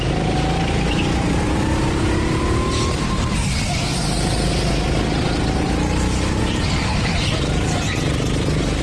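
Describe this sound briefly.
Go-kart's 9 hp engine running hard through a lap.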